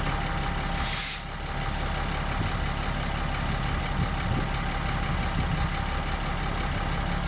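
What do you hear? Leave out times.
International DT466 7.6-litre inline-six diesel of a 2003 International 7400 dump truck idling steadily.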